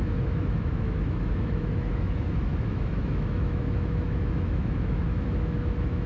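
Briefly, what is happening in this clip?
Airbus A320 cabin noise in flight: the steady rush of air and drone of its CFM56 engines heard from a window seat, with a faint steady hum running through it.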